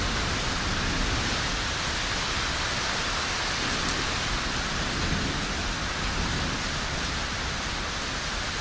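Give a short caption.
Steady rain with thunder rumbling low several times.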